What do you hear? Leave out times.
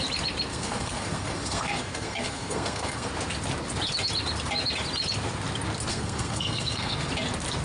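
Stir-frying minced pork and sesbania flowers in a non-stick wok: the spatula clicks and scrapes against the pan at irregular moments over a faint sizzle.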